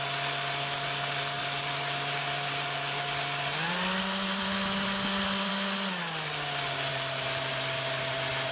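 Electric drill running at slow speed with a steady motor whine as a small bit drills out the head of a rusted steel screw. About three and a half seconds in it speeds up to a higher pitch for a couple of seconds, then drops back.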